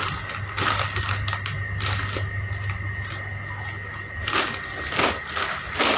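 Plastic snack packets crinkling and rustling as they are handled, with a few louder crackles about four and a half and five and a half seconds in. A steady low hum runs underneath.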